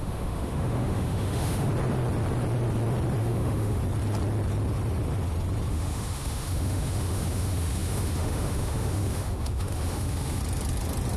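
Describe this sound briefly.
Motor scooter riding along: a steady low engine drone under rushing wind and tyre noise on wet asphalt.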